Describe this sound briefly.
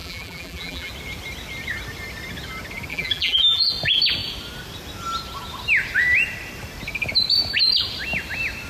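Birds calling outdoors.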